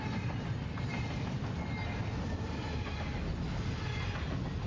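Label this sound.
train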